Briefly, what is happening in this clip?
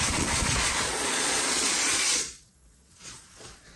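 Cardboard box and styrofoam packing block being handled: scratchy rubbing and scraping of foam against cardboard in uneven bursts.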